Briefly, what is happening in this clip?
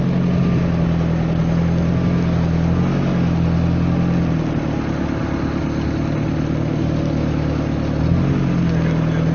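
A Terex 2306 telehandler's Perkins 700 Series four-cylinder diesel engine running, its speed rising and falling several times.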